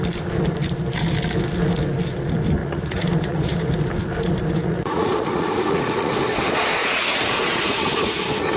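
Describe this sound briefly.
Kick scooter rolling over a rough surface, its wheels rumbling and parts rattling and clicking.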